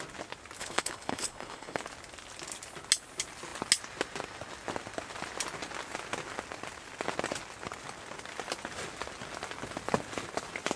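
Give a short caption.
Steady rain pattering on a hot tent's fabric, with irregular sharp crackles and pops from wood burning in the tent's stove.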